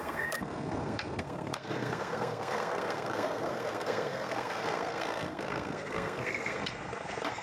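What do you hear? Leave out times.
Skateboard wheels rolling steadily over asphalt and brick paving, broken by several sharp clacks of the board popping and landing.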